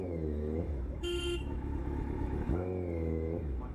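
Kawasaki Z900's inline-four engine running in traffic, its pitch dipping and rising twice. A vehicle horn honks briefly about a second in and again at the very end.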